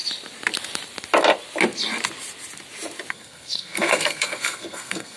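Scattered clicks and knocks of a portable jump starter's metal cable clamps being handled and clipped onto a car battery, loudest about one and a half seconds in and again about four seconds in.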